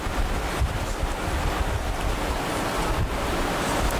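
Steady hiss of room noise picked up by the table microphone, with a few faint low thumps.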